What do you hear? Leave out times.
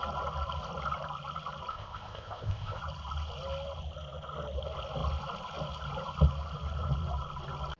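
Wind rumbling on the microphone over water washing along a small sailboat's hull.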